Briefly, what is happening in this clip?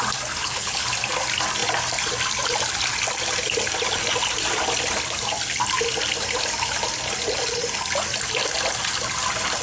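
Tap water pouring steadily into a basin of water, with continual small splashes as a baby monkey is held and rinsed under the stream.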